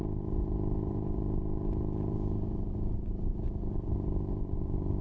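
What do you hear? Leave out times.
BMW R nineT Pure's 1170 cc boxer twin running at road speed through a Competition Werkes exhaust fitted with a 1.5-inch dB killer: a loud, steady, low engine note.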